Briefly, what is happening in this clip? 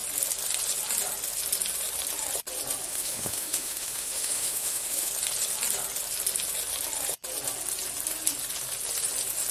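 Karimeen (pearl spot fish) sizzling in coconut oil on a banana leaf in a hot wok: a steady, crackling hiss.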